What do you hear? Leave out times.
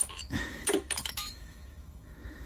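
Sharp metal-on-metal clinks and taps, some with a brief ringing, as a connecting rod and its bearing cap are handled on the crankshaft of a stripped 2.0 CDTI diesel engine.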